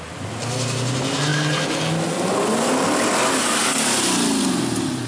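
Lexus IS F's 5.0-litre V8 accelerating toward and past, its exhaust note climbing in pitch, then falling away as the car goes by.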